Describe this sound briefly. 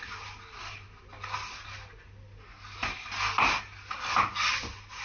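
A sheet of paper rustling and crinkling as it is bent and moved by hand, in several short bouts with a few sharp crackles.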